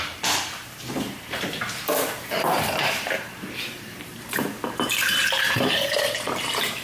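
A few knocks and clinks as a plastic juice bottle and a drinking glass are handled, then juice poured from the bottle into the glass for about two seconds, starting about five seconds in.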